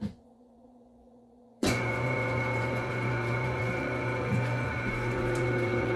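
An electric dough mixer switches on about one and a half seconds in and runs steadily with a low hum and a higher whine, following a single knock.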